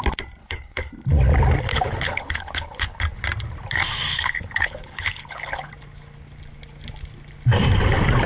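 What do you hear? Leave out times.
Underwater sounds of a diver cleaning a boat's running gear by hand: scraping and a run of rapid clicks against the shaft strut and bronze propeller.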